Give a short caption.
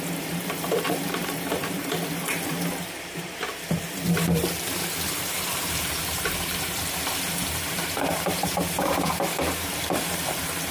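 Tap water running into a stainless steel sink as plastic food containers are rinsed under it. Frequent light knocks and clatters of the containers against the sink come through the running water.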